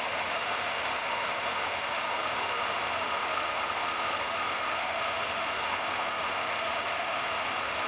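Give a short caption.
A film projector running: a steady mechanical whir with a few constant hum tones, unchanging throughout.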